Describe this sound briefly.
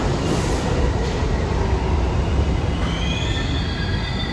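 New York City subway train running through the station with a steady low rumble.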